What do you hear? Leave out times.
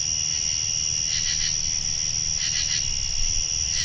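Evening chorus of crickets and other night insects: a steady high trill.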